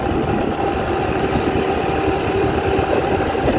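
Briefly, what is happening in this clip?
Steady engine drone and road noise from a moving vehicle, with a few held tones over a low rumble.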